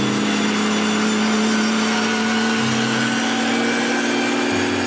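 Heavy-haulage truck's diesel engine running steadily under load as it pulls a locomotive on a multi-axle low loader, a constant pitched drone.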